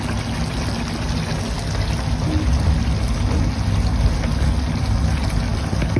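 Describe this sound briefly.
Adobo sauce simmering in a frying pan on a gas stove, a steady bubbling.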